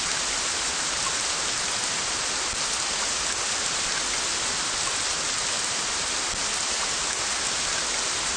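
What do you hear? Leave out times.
Steady rain falling: an even, hissy wash of sound that holds level throughout, with no breaks or single loud drops.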